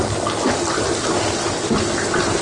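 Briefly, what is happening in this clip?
Coconut-milk curry simmering gently in a wok, a faint steady bubbling, with occasional soft clicks and scrapes of a silicone spatula stirring through it.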